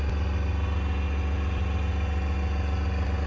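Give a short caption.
Diesel engine of a Gepard self-propelled anti-aircraft gun running steadily at idle, a low, even hum with no change in speed.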